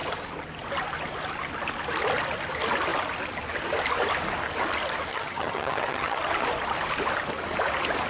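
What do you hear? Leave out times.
Water rippling and lapping in a steady, fluctuating wash.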